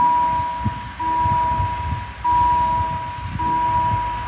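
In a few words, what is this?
level-crossing bell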